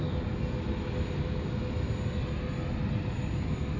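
Jet airliner's engines running on the ramp: a steady rumble and hiss with a thin steady whine-tone that fades out about three seconds in.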